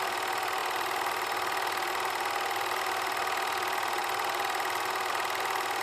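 8mm film projector running steadily: an even mechanical whirr and fine clatter of the film transport.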